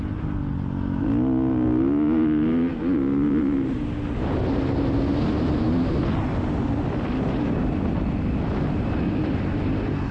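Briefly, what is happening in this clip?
Dirt bike engine running hard, its pitch rising and falling as the throttle is worked, with several louder revving stretches over a steady rush of noise.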